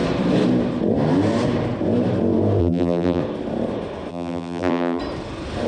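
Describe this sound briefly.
Enduro motorcycle engine revving up and down over and over, its pitch rising and falling with each twist of the throttle.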